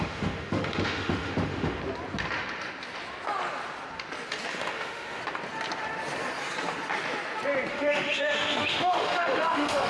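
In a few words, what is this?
hockey crowd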